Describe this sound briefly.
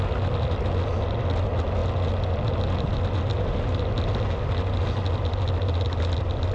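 Steady wind rumble on the microphone of a camera mounted on a moving bicycle, with tyre noise from the coarse road surface underneath.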